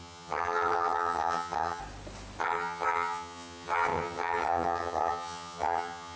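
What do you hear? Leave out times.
A dog barking over and over, in quick runs of several barks with short pauses between.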